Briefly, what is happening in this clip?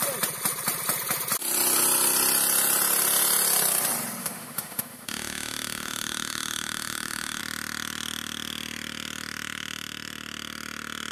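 Homemade aerosled driven by a single-cylinder two-stroke IZh Planeta motorcycle engine turning a pusher propeller, running as the sled moves over the ice. The engine's firing strokes come through plainly as it passes close.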